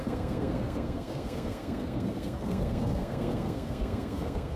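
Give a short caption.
Jet skis running at speed through choppy water: engine noise mixed with splashing wake and spray, with wind buffeting the microphone.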